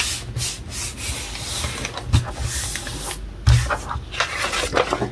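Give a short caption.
Paper being worked by hand.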